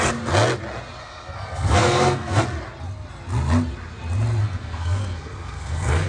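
Monster truck engine revving in repeated bursts, its pitch rising and falling with each rev.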